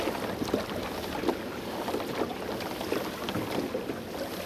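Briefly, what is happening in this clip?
Choppy water slapping and splashing against the hull of a Hobie Pro Angler 12 kayak under way, with wind rushing over the microphone.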